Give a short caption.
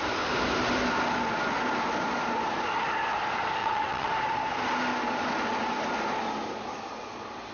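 Keihan limited express electric train running through the station without stopping.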